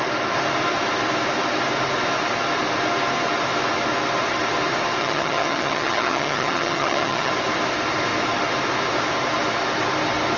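Steady fan noise with a few faint steady hum tones under it.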